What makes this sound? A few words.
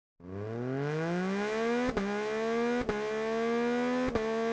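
motorcycle exhaust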